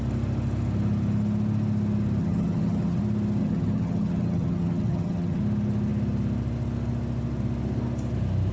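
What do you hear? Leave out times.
The engine of a 2004 Polaris Sportsman 600 ATV running as it moves about plowing snow with its front blade.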